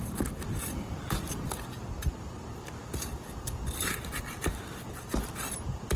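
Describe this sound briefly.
A metal pry tool scraping and working under asphalt shingles to break the seal, with a scatter of sharp knocks and clicks.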